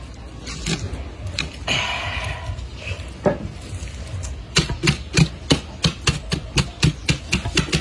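Hands handling a whole unpeeled pineapple close to the microphone: a few soft rustles, then, about halfway in, a quick run of sharp knocks and taps on the rind, several a second.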